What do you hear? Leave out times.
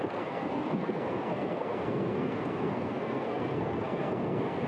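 Underwater hydrophone recording of melting Arctic glacier ice.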